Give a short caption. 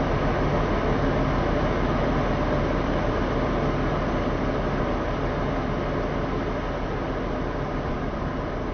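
Two bathroom fan heaters running together, mixed with rain: a steady rush of fan noise with a low motor hum.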